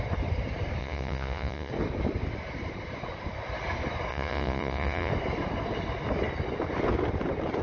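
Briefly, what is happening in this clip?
Container wagons of a long intermodal freight train rolling past, their wheels rumbling and clattering steadily on the rails.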